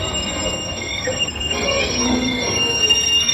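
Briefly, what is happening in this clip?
Intermodal container wagons of a freight train rolling past at walking-close range: a steady low rumble from the wheels on the rails, with several high-pitched squeals that hold steady and overlap.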